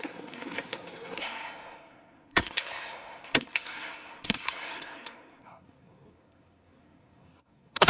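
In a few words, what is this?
gunfire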